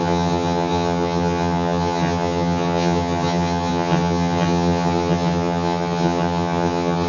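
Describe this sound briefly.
Light aircraft engine idling steadily.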